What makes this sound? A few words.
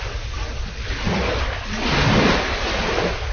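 waves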